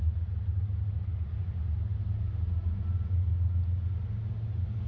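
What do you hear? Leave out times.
Union Pacific diesel-electric freight locomotives rumbling as an intermodal train approaches.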